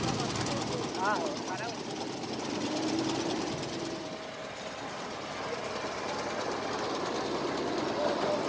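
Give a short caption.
Combine harvester running steadily while cutting rice paddy, heard from on the machine.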